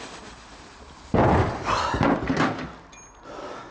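A heavy metal tool chest set down onto a wooden table: one loud thump about one and a half seconds in, then a few lighter knocks as it settles.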